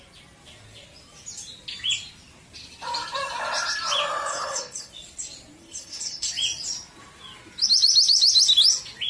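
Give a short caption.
Minivet (burung mantenan) calling.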